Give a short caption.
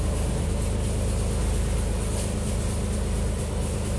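A boat's engine running steadily underway, with water rushing and splashing along the hull.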